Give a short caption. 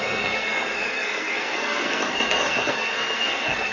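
Electric hand mixer running steadily with a high whine, its beaters churning through strawberry cake batter in a glass bowl.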